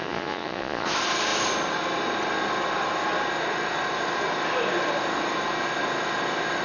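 Vintage IRT SMEE subway cars standing at a station platform, their equipment humming steadily, with a short burst of air hiss about half a second in. Voices murmur faintly in the background.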